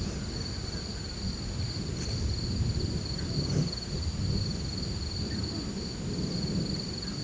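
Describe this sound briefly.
Crickets chirping in an even, steady pulse, with a steady high insect trill above them.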